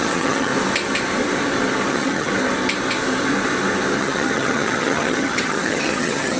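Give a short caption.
Steady loud rushing of a commercial gas wok burner running at full flame under a wok of simmering sauce, with kitchen extraction noise.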